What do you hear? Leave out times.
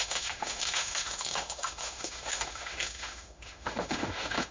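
Foil Pokémon booster pack wrapper and its packaging being torn open and crinkled, in several separate bursts of crackling.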